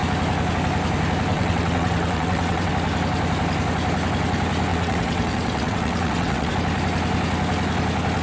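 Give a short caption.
Bandsaw mill running steadily, its blade sawing through a log of red bayur wood, with a steady low machine hum.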